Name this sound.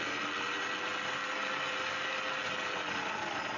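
stand mixer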